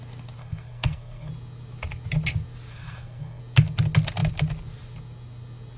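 Typing on a computer keyboard: scattered keystrokes, then a quick run of them about three and a half seconds in, over a steady low electrical hum.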